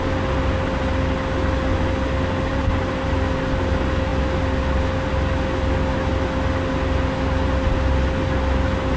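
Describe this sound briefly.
Steady background hum and hiss.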